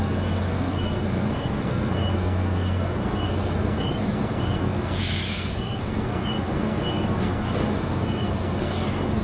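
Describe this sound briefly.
Tractor-trailer truck reversing.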